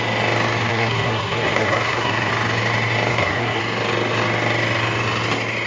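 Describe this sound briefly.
Handheld percussion massage gun running steadily, its head hammering against a person's back.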